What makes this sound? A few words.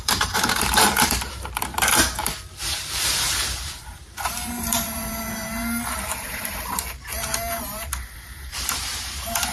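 plastic handling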